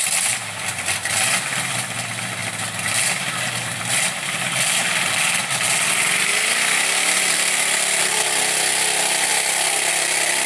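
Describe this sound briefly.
A lifted Chevrolet mud truck on tractor tires revving its engine hard as it churns through a mud pit.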